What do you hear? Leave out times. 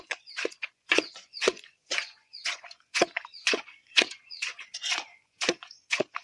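A wooden masher pounding chunks of watermelon in a stainless steel pot, crushing them for juice.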